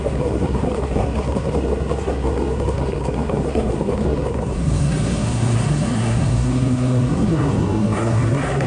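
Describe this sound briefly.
Citroën C2 rally car's engine running steadily at idle, heard close up around the cockpit.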